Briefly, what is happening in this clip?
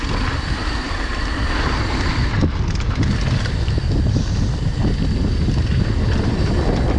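Wind buffeting an action camera's microphone over the rush of mountain bike tyres on a dirt trail at speed, with the bike's frame and drivetrain rattling in small clicks throughout.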